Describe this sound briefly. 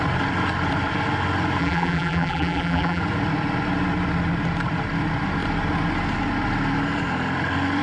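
BMW F800GS parallel-twin engine running under way.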